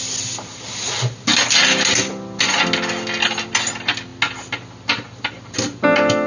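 Small metal presser feet and plastic bobbins clinking and tapping on a hard tabletop as they are pushed about and spread out by hand, with a dense cluster of clatters about one and a half seconds in.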